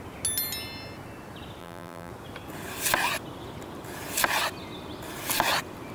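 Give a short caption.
Scattered knocks and taps of a knife working on a wooden cutting board.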